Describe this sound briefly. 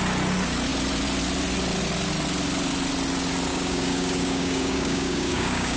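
Hud-Son Patriot portable bandsaw mill's engine running steadily under load as its band blade saws lengthwise through a knotty golden birch log.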